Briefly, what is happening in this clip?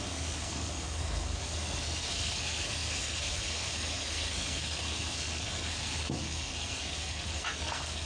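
Sirloin steak sizzling in a hot frying pan.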